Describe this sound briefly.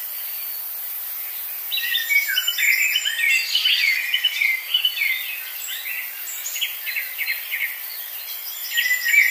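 Small birds chirping and twittering in bouts, with quick high notes and a few short whistles, over a faint steady hiss.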